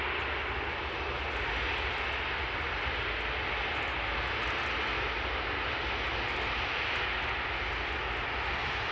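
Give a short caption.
Airbus A380's Rolls-Royce Trent 900 turbofan engines running at low taxi power as the aircraft rolls along the taxiway: a loud, steady jet engine noise with a deep rumble underneath.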